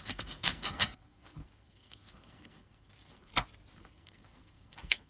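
Rapid scraping strokes and clicks of a small hand tool working a small wooden part, followed by a single sharp click near three and a half seconds in. Near the end a screwdriver drives a small screw into the wooden model, with louder scraping and squeaking.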